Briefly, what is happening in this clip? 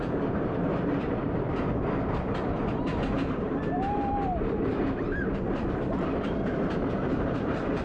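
Roller coaster train being hauled up a steep lift hill: a steady, dense mechanical rattle from the lift, with brief squeaks a few times.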